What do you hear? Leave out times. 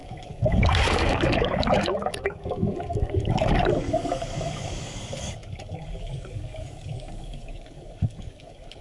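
Scuba regulator exhaust heard underwater.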